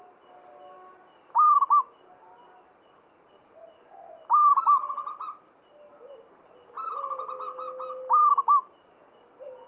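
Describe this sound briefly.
Zebra dove (perkutut) cooing.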